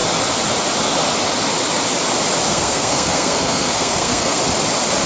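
A waterfall about 30 m high, its water falling down rock walls onto a flat pool: a steady, even rush.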